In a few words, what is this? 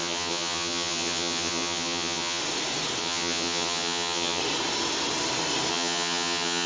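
vacuum cleaner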